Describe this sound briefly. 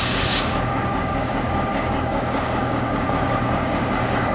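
The two-stroke EMD 645 V8 diesel engine of a DBR-class locomotive running steadily.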